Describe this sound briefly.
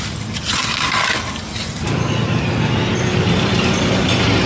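Trowel scraping and scooping wet, gritty cement mortar in a metal basin.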